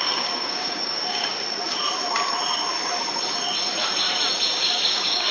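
Steady high-pitched insect trill, one unbroken tone, over a faint outdoor background with a few short, faint chirps.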